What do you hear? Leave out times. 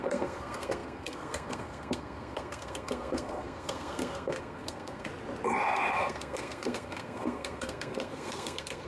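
A hand screwdriver working screws in a wall-fan mounting bracket: many small, irregular clicks and taps, with a few brief louder scraping noises.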